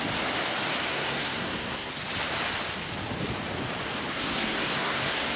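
Small shore waves breaking and washing up over sand, a steady rushing wash that swells about four seconds in as a wave breaks.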